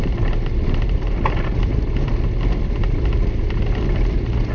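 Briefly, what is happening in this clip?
Small propeller airplane's engine and propeller running with heavy wind rumble on the microphone.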